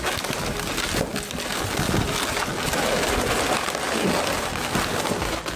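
Latex 260 modelling balloons rubbing and squeaking against each other under the fingers as a white balloon is twisted and tied onto a blue balloon frame, a steady crackly, scrunching rub with many small squeaks.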